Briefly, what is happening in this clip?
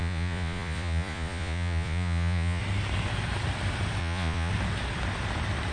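Steady rain falling on wet pavement, with a vehicle engine idling underneath as a low, steady hum.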